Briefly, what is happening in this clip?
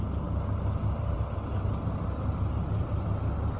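A 1999 GMC C7500 grain truck's engine running steadily at low speed as the truck creeps across the yard, a constant low drone.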